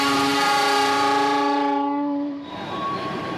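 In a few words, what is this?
locomotive horn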